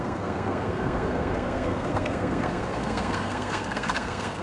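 Steady workshop background noise with faint voices, and a few light clicks as plastic wiring and connectors are handled in a car's engine bay.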